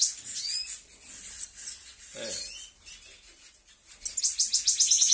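Small caged finches calling: a few short, quick chirps, then a fast high-pitched twittering trill over the last second or so.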